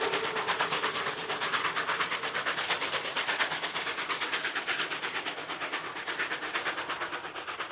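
German class 64 tank steam locomotive working under steam, its exhaust beating in fast, even chuffs, with the last of its steam whistle dying away at the start. The chuffing grows a little fainter toward the end.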